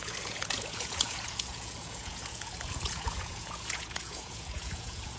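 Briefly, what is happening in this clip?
Small lake waves lapping and trickling at the water's edge, with frequent brief splashes.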